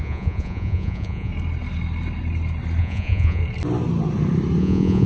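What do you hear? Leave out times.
A motor vehicle's engine running steadily at low speed.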